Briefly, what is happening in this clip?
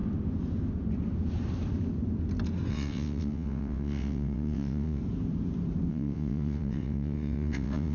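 Steady low rumble of subway station background noise.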